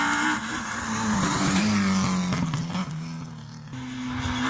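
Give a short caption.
Rally car at full stage pace, a BMW E30, its engine revving hard, the pitch climbing and dropping sharply with each gear change.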